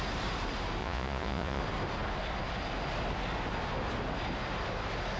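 Ship's engine-room machinery running: a loud, steady drone of diesel engines, pumps and ventilation blended together, with a faint high whine over it.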